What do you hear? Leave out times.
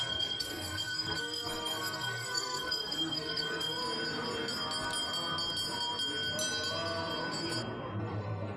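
Puja hand bell rung continuously during a Hindu temple offering.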